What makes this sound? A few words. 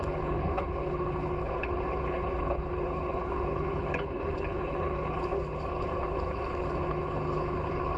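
tractor engine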